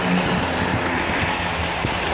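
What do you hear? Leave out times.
HO scale model train running past close by, its wheels rolling on the track and motor running in a steady rush that fades as it moves away.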